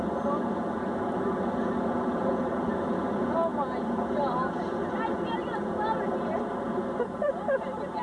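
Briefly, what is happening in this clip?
Young people's voices chattering indistinctly over a steady drone.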